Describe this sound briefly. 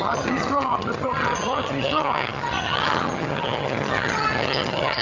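Basketball game in a large hall: many overlapping, indistinct voices of players and spectators, with a basketball bouncing on the court.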